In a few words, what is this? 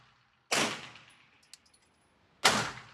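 pistol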